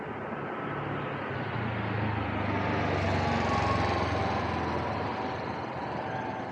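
Motor scooter passing close by on the street: its engine swells to a peak about four seconds in, then fades as it moves away.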